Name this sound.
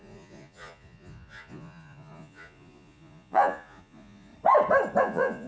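dog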